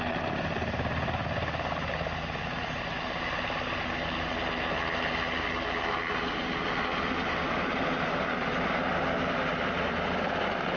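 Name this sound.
helicopter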